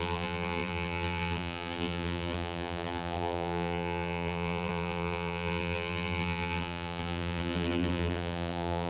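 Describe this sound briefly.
A 450cc outlaw kart's single-cylinder engine, heard from on board, running at racing speed.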